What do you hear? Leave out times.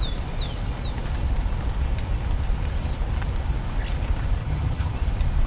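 Forest ambience: a steady high-pitched insect drone.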